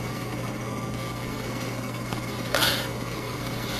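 A steady low electrical hum, with a single short clatter about three seconds in.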